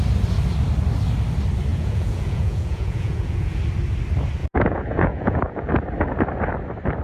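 Jet blast sweeping a beach: a loud, steady low rumble with heavy wind buffeting the microphone. About four and a half seconds in it cuts abruptly to gusty storm wind hitting the microphone in irregular pulses.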